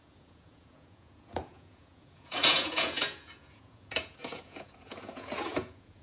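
Metal lid of a Pullman loaf pan clattering as it is picked up and slid shut along the pan's rim, metal scraping on metal. A single light knock comes before it.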